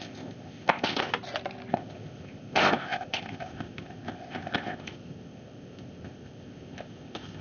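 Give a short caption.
Scattered plastic clicks and rattles of fingers working stiff wire connectors off a blender's speed-switch block.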